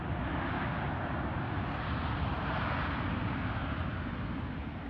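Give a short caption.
Jet engines of a Boeing 737-800 (CFM56-7B turbofans) running during the landing rollout.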